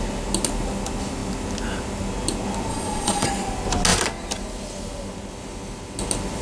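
Scattered computer keyboard and mouse clicks, a few at a time, with one sharp, much louder click about three and a half seconds in.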